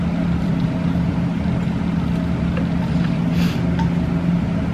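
Steady low hum with a constant droning tone under it, with a few faint clicks and one short breathy noise about three and a half seconds in.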